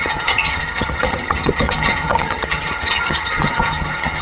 Františkánská zahrada, Prague - fountain
fountain at Františkánská zahrada, Prague, recorded with a pair of contact microphones, during the Sounds of Europe radio spaces workshop.
Prague-Prague, Czech Republic, 2 October, ~16:00